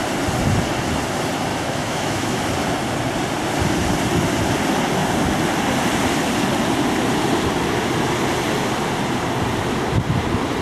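Steady rushing wash of the cargo ship Sormovskiy 3067's bow wave and wake running along its hull as it passes close, with wind buffeting the microphone and a few low gusts near the end.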